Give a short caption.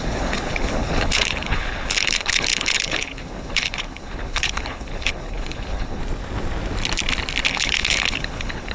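Low road and engine rumble of a car driving on wet streets, with frequent irregular clicks and knocks from a loosely mounted 808 keychain camera rattling in its mount. Now and then there is a brief rush of hiss.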